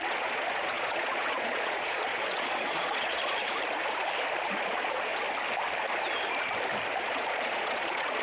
*Recording technique: ORTF
*The Soundscape: Individual bird voice in right channel, occasional car hums above, textures, tones and forms in riverflow.
The Ilm is a 128.7 kilometers (80.0 mi) long river in Thuringia, Germany. It is a left tributary of the Saale, into which it flows in Großheringen near Bad Kösen.
Towns along the Ilm are Ilmenau, Stadtilm, Kranichfeld, Bad Berka, Weimar, Apolda and Bad Sulza.
In the valley of Ilm river runs the federal motorway 87 from Ilmenau to Leipzig and two railways: the Thuringian Railway between Großheringen and Weimar and the Weimar–Kranichfeld railway. Part of the Nuremberg–Erfurt high-speed railway also runs through the upper part of the valley near Ilmenau.
*Recording and monitoring gear: Zoom F4 Field Recorder, RODE M5 MP, AKG K 240 MkII, Beyerdynamic DT 1990 PRO.